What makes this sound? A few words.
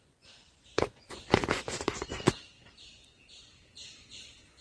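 spoon stirring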